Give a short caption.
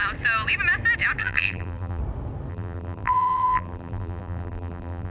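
A phone call over a vehicle's low road rumble: a warbling, garbled recorded voice.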